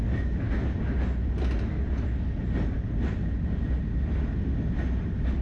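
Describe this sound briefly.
Heritage electric tram running on street track, heard from inside its driver's cab: a steady low rumble with irregular clicks and knocks from the wheels on the rails, and a faint steady high whine.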